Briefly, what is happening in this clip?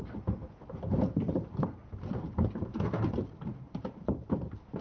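Puppies scrambling and play-fighting on a hollow plastic hippo-shaped sandpit. Paws and claws knock and scrape irregularly on the plastic lid, with puppy growls and yaps now and then.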